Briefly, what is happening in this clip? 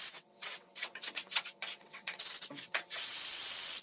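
Air-powered spray gun spraying Raptor bed liner.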